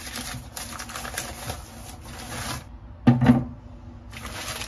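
Keys typed on a keyboard in quick runs of clicks. A short, louder low thump breaks in a little over three seconds in.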